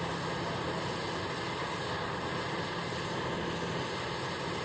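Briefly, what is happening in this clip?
Diesel engine of a Cat 6015B hydraulic mining excavator running steadily at working speed, a loud, even drone with no pauses.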